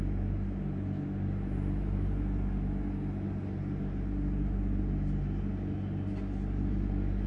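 Steady low rumble of distant city traffic, with a constant hum of several steady low tones running under it.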